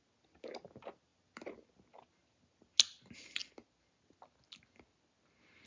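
A person swallowing a sip of beer and then smacking the lips and clicking the tongue while tasting it: a scattering of short, wet mouth clicks and smacks.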